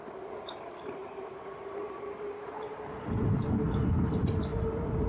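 RadMini electric bike's hub motor whining under power in one steady tone that rises slightly in pitch as the bike picks up speed, with scattered light ticks. A low rumble comes in about halfway through.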